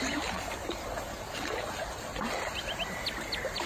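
Shallow stream running over pebbles, with stones clacking and knocking as they are shifted by hand in the water. A bird chirps a run of short high notes about two-thirds of the way through.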